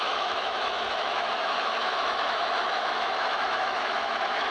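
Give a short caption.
Steady rushing noise of distant airliner jet engines as aircraft taxi.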